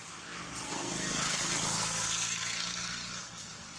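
A motor passing by: a low engine drone swells to a peak about halfway through and fades away over about three seconds.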